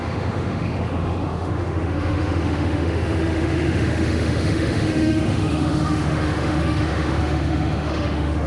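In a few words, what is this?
truck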